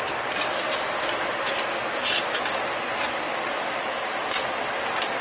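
About eight light clicks and taps, scattered irregularly over a steady hiss of room noise, the loudest a little past the middle.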